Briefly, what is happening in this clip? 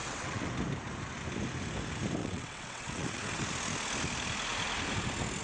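Cars driving past on a road, with people talking nearby; the sound changes abruptly several times.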